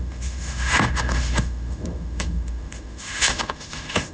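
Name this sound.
trading cards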